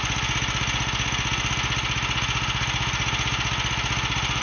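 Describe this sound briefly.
A small engine running steadily.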